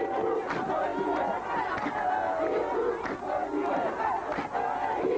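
A crowd of many people shouting at once, their voices overlapping in a dense, continuous din.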